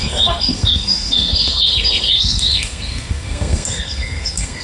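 Small birds chirping in quick runs of short, high calls, densest from about one to three seconds in, over a steady low rumble.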